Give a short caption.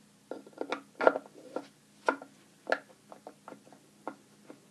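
Irregular plastic clicks and knocks, about a dozen, some with a brief ring, as a blue plastic piece is pressed and worked into a slot in the metal base of a Zortrax M200 3D printer.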